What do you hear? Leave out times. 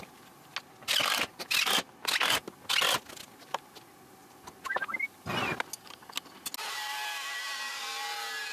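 Double-sided tape being pulled off its roll in several short loud rips, with small clicks of handling in between, as a board is taped down.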